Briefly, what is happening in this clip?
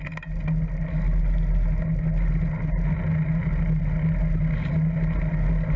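Loud, steady rumble and wind noise of a mountain bike being ridden over grass and rough ground, picked up by a GoPro camera clamped to the seat post.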